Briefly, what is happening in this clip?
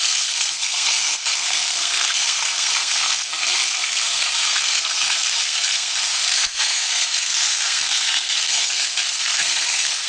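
Whole tilapia deep-frying in a pan of hot oil.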